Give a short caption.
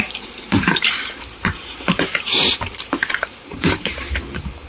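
Chewing and crunching while eating breaded pork cutlet with curry rice.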